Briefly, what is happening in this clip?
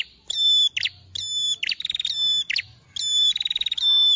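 Caged prenjak singing continuously.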